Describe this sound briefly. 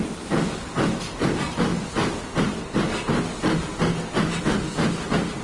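Steam tank locomotive working a passenger train.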